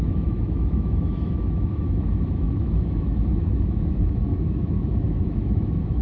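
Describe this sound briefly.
Steady cabin rumble of an Airbus A321 airliner on approach, heard inside the cabin from a seat behind the wing: engine and airflow noise.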